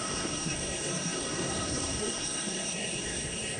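Steady whine of a parked Airbus A321neo's auxiliary power unit at the gate: several unchanging high tones over an even rushing noise.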